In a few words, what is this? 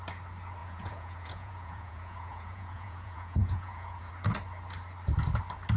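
computer keyboard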